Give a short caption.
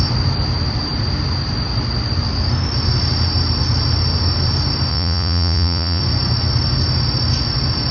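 Crickets chirping in a steady, unbroken high-pitched trill.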